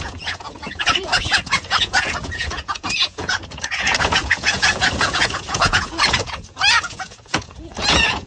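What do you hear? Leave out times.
Chickens clucking and squawking, first over a dense clattery rustle.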